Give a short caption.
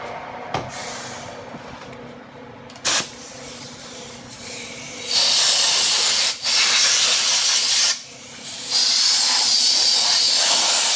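Compressed-air blow gun blowing chips off a freshly milled part.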